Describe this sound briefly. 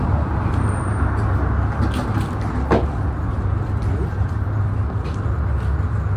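City street ambience: a steady low traffic rumble with indistinct voices and a few light clicks.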